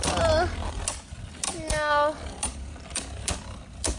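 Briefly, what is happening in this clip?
Beyblade spinning tops clashing in a plastic stadium: rapid, irregular sharp clicks and clacks as the tops strike each other and the stadium walls.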